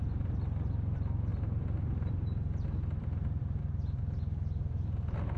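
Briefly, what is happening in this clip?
Motorbike engine running at a steady speed on the move, a low even drone, over a steady rush of wind and tyre noise on a wet road in the rain.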